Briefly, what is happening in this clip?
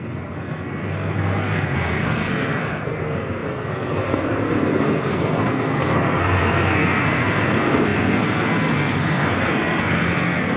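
Road traffic noise.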